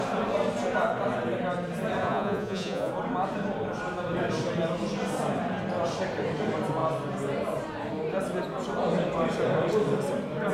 people talking after a meeting in a specious room in Spot. in one of the groups Chris Watson is explaining how a high frequency detector works. (sony d50)